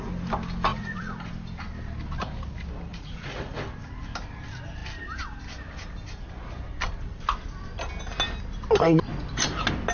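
Light metal clicks and knocks, scattered through the stretch, as a brake caliper is handled and seated by hand over a new brake rotor on a Toyota Innova's front hub, under a steady low hum.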